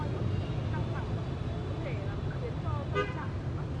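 Steady street traffic rumble with voices over it, and a brief, loud, high tone about three seconds in.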